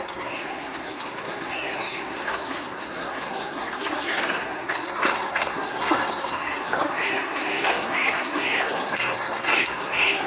Chem. des Ronferons, Merville-Franceville-Plage, France - Gooses and ducks
Gooses and ducks, Zoom H6
Normandie, France métropolitaine, France, 17 January 2022